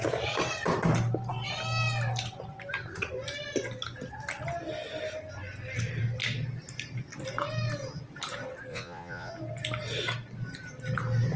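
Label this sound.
meowing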